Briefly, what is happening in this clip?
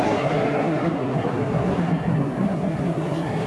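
SEPTA Market-Frankford Line Adtranz M-4 subway train pulling out of an underground station.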